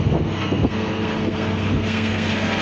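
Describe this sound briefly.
High-reach demolition excavator running steadily, its diesel engine giving a constant low drone, with scattered crackles and knocks from the demolition work.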